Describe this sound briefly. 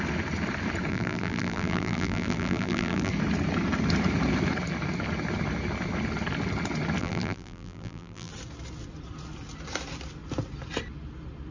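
Food cooking on a stovetop: a steady bubbling simmer with a few light clicks of utensils on cookware.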